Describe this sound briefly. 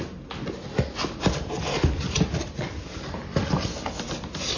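Laundry being handled at a front-loading washing machine: fabric rustling as clothes are pushed into the drum.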